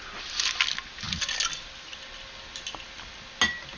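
A person drinking at close range: faint sips and swallows with small wet crackles in the first second and a half, then a single sharp click about three and a half seconds in.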